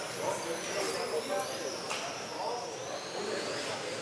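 Radio-controlled electric touring cars racing round an indoor track, their motors making a high whine that rises and falls as the cars speed up and brake through the corners, with voices in the hall behind.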